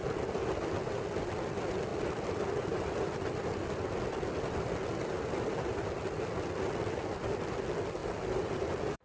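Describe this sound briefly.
Vacmaster Professional 9-gallon wet/dry shop vac's 12-amp motor running: a loud, steady rush of air with a steady whine. A brief click comes just before it starts.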